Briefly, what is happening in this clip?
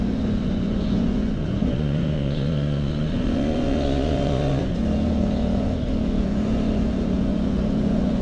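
Motorcycle engine running under way, its note rising and falling with the throttle.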